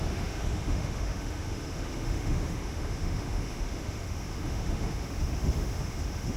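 Steady low rumble of outdoor street ambience, with vehicle noise in it.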